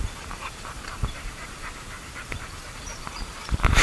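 A dog panting faintly, with soft, irregular breaths.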